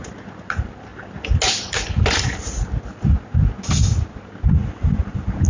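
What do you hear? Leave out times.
Plastic drawing instruments (a set square and ruler) knocking and sliding on the drawing sheet.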